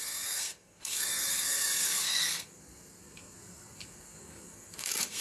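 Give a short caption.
Cordless drill with a socket spinning out small 10 mm bolts from a go-kart's axle bearing flange. It runs in several spells.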